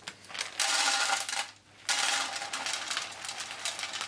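Plastic packet of hazelnuts crinkling, then hazelnuts pouring out and rattling into a plastic kitchen-scale bowl, in two stretches of dense clattering.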